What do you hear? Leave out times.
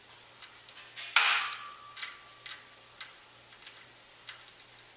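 A 1/8-inch 27 NPT thread tap being turned by hand in a drilled hole in the Duramax exhaust manifold, chasing the threads and clearing metal shavings.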